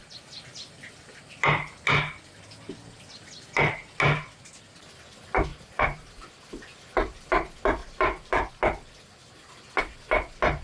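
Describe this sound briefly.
Hammer blows on wood in short groups of sharp knocks, driving a chisel into a wooden plank and nailing planks to a timber frame.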